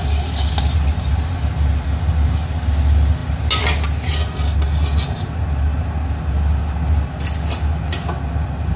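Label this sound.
frying oil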